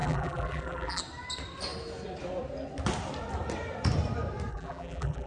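A basketball bouncing on a gym floor during a pickup game: several separate thuds, the loudest just after the start, with players' voices in a large indoor hall.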